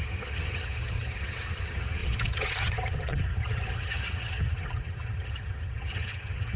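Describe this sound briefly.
Wind buffeting the microphone of a deck-mounted camera on a sea kayak in surf, with waves and spray splashing over the kayak several times.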